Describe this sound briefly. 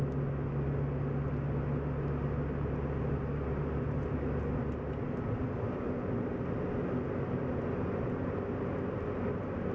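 Inside a moving car's cabin: steady engine hum and tyre and road noise while driving at a constant speed.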